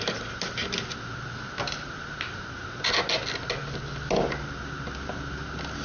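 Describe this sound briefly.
Small Torx screwdriver working screws out of a metal skid plate on a plastic boat hull: many faint clicks and scrapes.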